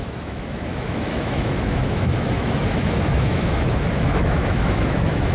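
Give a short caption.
Heavy swell waves breaking and surging against sea stacks and rocks: a continuous rush of surf, with wind buffeting the microphone.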